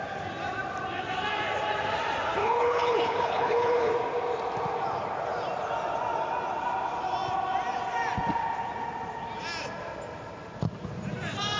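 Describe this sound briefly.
Football players' voices calling and shouting across the pitch of an empty stadium.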